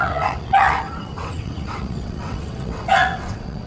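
A dog barking in short single barks: one right at the start, another just under a second in, and a third about three seconds in.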